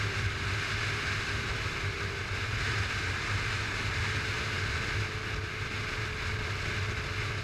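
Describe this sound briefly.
Motorcycle engine running at a steady cruise, with wind and road noise rushing over the on-board microphone: a steady low drone and hiss, with a faint tone slowly rising in pitch.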